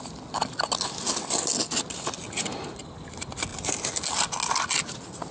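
A knife blade scraping and digging through wet, gritty mud and gravel to pry a stone loose: a run of short, irregular crunches and scrapes.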